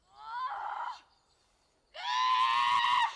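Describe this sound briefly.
Three drawn-out wordless cries from a voice, each louder than the last: a short steady one, one that rises in pitch.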